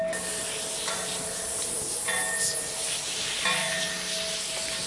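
Garden hose spray nozzle running, a steady hiss of water spraying.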